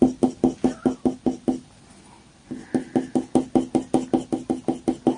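Faber-Castell Polychromos colour pencil making quick short strokes on hot-press watercolour paper: a faint, even run of light taps, about five a second, that stops for about a second midway and then starts again.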